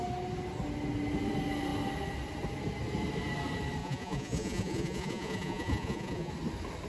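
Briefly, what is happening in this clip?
Southeastern Electrostar electric multiple unit pulling away from a station stop, its traction motors whining with a pitch that rises steadily as the train gathers speed. Wheel and running noise grow louder as the carriages pass close by.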